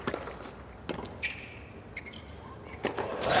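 Tennis ball struck by racquets: a serve and a quick exchange of sharp hits about a second apart on a hard court, the last an overhead smash. Crowd applause and cheering swells up loudly near the end.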